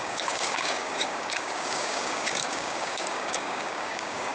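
A knife whittling a dry wooden spindle for a hand-drill fire set: about a dozen short, irregular shaving strokes.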